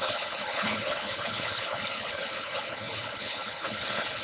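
Onion, garlic and tomato puree sizzling in a nonstick frying pan: a steady hiss.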